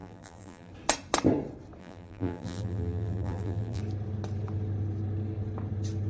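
A few sharp metallic clinks about a second in. About two and a half seconds in, a steady electric motor hum starts up again, typical of a washing machine starting the next stretch of its wash cycle.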